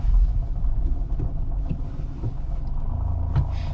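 Low, steady rumble of a car's engine and tyres, heard from inside the cabin as it rolls along.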